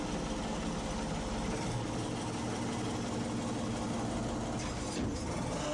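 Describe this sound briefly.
Engine of an old front-end loader running steadily as it drives, heard from the operator's seat.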